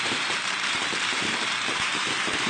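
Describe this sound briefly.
Consumer fireworks going off close by: a dense, continuous crackle of firecrackers and spark-throwing fountains.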